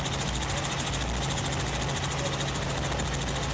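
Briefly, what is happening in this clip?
Helicopter in flight: its engine and rotors make a steady low drone under a broad rush of noise.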